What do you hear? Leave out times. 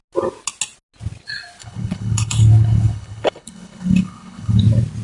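Computer mouse clicks: a few scattered sharp clicks while software on a laptop is operated, over a low hum.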